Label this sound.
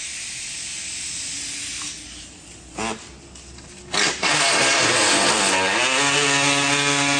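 air tool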